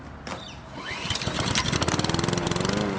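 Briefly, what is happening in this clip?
Small petrol lawn mower being pull-started. The recoil starter cord gives a few sharp yanks.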